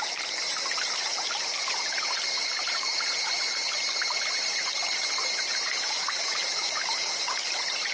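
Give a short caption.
A small forest stream trickling and burbling steadily.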